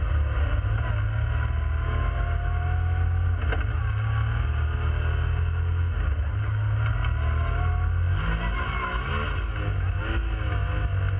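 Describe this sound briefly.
Yamaha YXZ1000R side-by-side's three-cylinder engine running under load while driving, its pitch rising and falling repeatedly as it accelerates and eases off.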